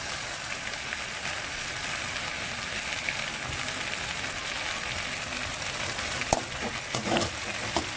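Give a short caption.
Diced pork mask sizzling as it fries in a metal wok, a steady frying hiss.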